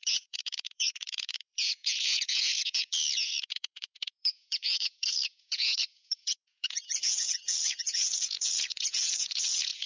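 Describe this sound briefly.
Swiftlet calling-sound recording, a lure played to draw swiftlets into a nesting house.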